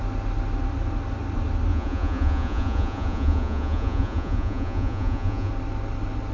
slomškov trg, Maribor, Slovenia - Maribor2012 landmark: cona c